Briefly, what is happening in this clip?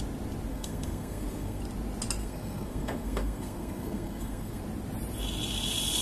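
Brushed DC motor run from a joystick-controlled speed controller.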